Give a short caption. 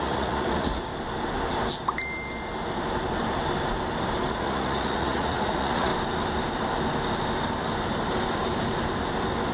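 Fire apparatus diesel engines running steadily inside the firehouse bay, with street traffic, as the rigs get ready to respond.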